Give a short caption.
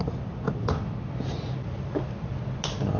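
Small plastic handling noises and a few sharp clicks as an H13 LED bulb's wiring-harness connector is pushed into its socket.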